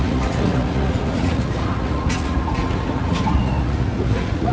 Sunny morning. Coke machines on one of the central streets of the city.
Tech.: Sony ECM-MS2 -> Tascam dr-680.
10 July 2013, ~10:00